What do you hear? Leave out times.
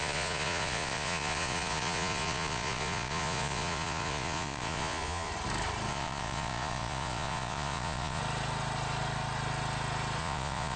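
DAKR two-wheel tractor with a front rotary mower, its engine running steadily under load while the mower cuts dry grass.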